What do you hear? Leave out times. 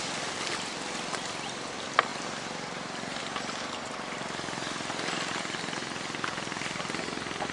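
Steady rush of shallow river water.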